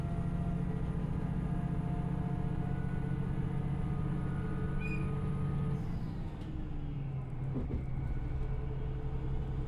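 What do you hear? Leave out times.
A JR East KiHa 110 diesel railcar's turbocharged Niigata DMF13HZA engine, heard from inside the passenger car, pulling hard in first direct-drive gear with its note slowly rising as the train gains speed.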